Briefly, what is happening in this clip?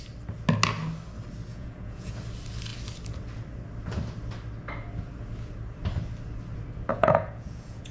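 Scattered kitchen handling noises.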